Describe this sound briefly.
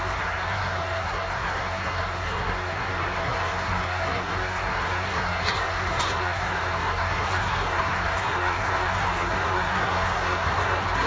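Ford 9700 tractor's 6.6-litre six-cylinder diesel engine running steadily as the tractor works across the field, growing steadily louder as it approaches.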